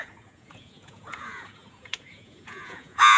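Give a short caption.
A flock of house crows squabbling over food.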